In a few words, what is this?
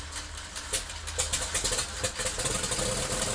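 aircraft engine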